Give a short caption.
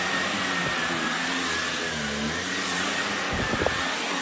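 Shark upright vacuum cleaner running over a rug: a steady motor hum with a whine.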